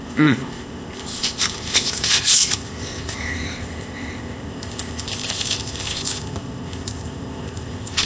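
A short hum from a person about half a second in, then a cluster of crackly tearing as a sandwich bun is pulled apart by hand, with another brief tearing crackle near the end.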